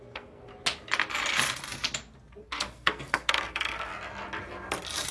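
Tabletop Rube Goldberg chain reaction running: plastic dominoes toppling in a rapid clatter, with small pieces knocking and clicking in irregular bursts.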